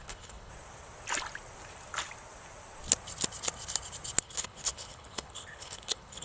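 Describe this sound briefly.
A fish being scaled on a wet river rock.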